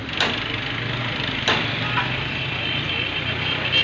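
Steady low mechanical hum of workshop background noise, with two sharp knocks about a second and a half apart.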